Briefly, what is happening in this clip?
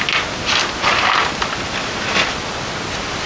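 A ragdoll cat raking cat litter with its paws inside a hooded plastic litter box to cover its waste. It comes as several bursts of rapid, gritty scrapes with short pauses between them.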